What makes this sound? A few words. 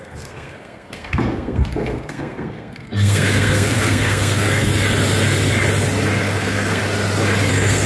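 hand dryer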